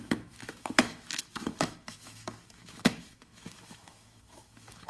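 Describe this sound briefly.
Hand working fluffy slime.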